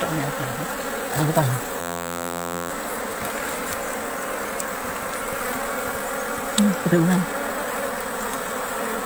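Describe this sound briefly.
Steady buzzing of a swarm of wild honeybees around their nest as its honeycomb is pulled out. A few short low sounds come now and then over the buzzing.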